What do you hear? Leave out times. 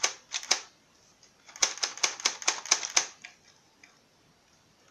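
Plastic clicks from a hand-worked LEGO brick-built P-90 toy gun mechanism: a few single clicks.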